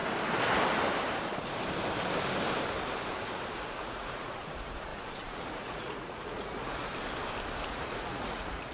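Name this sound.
ocean waves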